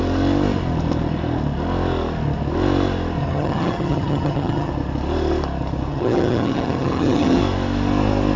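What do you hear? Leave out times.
Honda 230 dirt bike's single-cylinder four-stroke engine heard on board while riding a dirt trail, its pitch rising and falling again and again as the rider works the throttle and gears.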